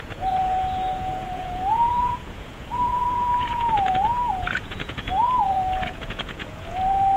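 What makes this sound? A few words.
bird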